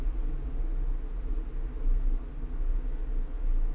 Genappe, Belgique - Pump
In the woods, there's a small house. It's a big pump, extracting water from the ground.
Genappe, Belgium